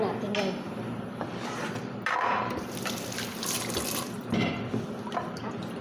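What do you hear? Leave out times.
Water running and splashing in a kitchen sink.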